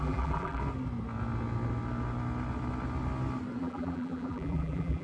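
Motorcycle engine running steadily at idle. Its note drops slightly about half a second in and fades into a rougher rumble about three and a half seconds in.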